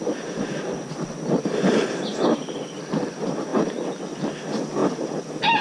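Footsteps crunching along a gravel and dirt track at a walking pace, about two steps a second, over a steady high insect buzz. Near the end a dog gives a short high yelp.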